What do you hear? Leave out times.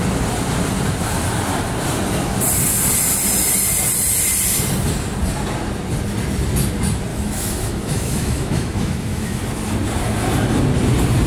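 Wagons of a container freight train rolling past close by, with a loud, steady rumble of steel wheels on rail.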